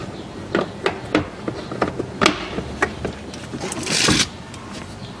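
Several sharp plastic clicks as the glovebox latch and damper of a Hyundai ix35 are snapped back into place by hand, followed a little after three and a half seconds in by a short scraping of plastic as the glovebox lid is moved.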